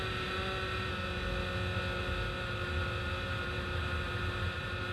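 Induction cooker running at high power under an empty carbon steel wok: a steady electrical hum made of several held tones that does not change.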